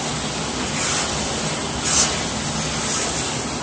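Bombil chutney of tomato, spices and fresh coriander sizzling in a steel kadhai as it is stirred with a metal spoon, with a couple of louder spoon scrapes about one and two seconds in.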